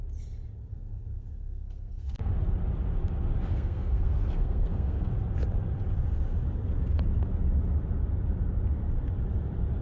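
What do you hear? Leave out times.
Road and engine noise inside a moving car's cabin.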